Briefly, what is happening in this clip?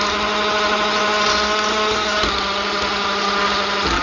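Model locomotive's motor and gears whining as it runs fast along the track.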